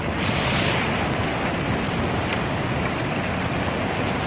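Muddy floodwater rushing in a steady torrent over a railway track bed, with a brief louder hiss about half a second in.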